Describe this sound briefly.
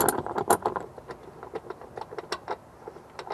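Light metallic clicking and rattling of a 10 mm tool undoing a bolt at the rear headliner hanger.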